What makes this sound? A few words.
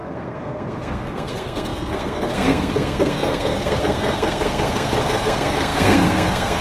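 airplane cabin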